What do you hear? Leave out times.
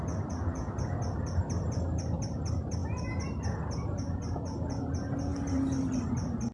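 Outdoor nature ambience.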